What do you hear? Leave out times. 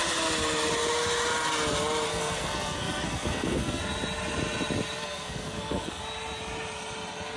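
Titan Cobra VTOL drone's electric lift motors and propellers whirring with a steady whine as it transitions from hover to forward flight, fading as it flies away.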